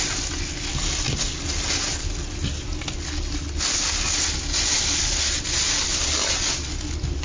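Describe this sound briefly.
Plastic bag rustling and crinkling in irregular bursts while patties are pulled out of it and laid one at a time into a frying pan, with soft squishy taps as they go down.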